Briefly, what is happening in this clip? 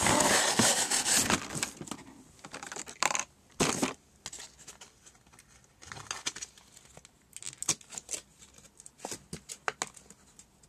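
A toy box being opened and its packaging handled.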